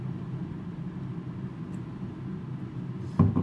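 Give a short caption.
A steady low background hum.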